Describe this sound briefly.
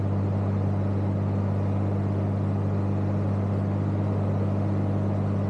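Valtra 8400 tractor's diesel engine running steadily under load, heard close to its exhaust stack, working a precision forage chopper in the field.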